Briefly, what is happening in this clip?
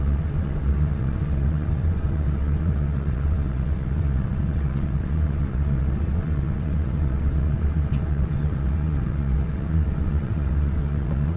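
Steady low rumble of a Boeing 787-9 Dreamliner heard from inside the passenger cabin.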